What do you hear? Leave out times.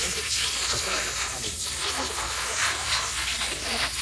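Utility knife blade scraping and slicing along the seam between a clear acrylic display case cover and its black plastic base.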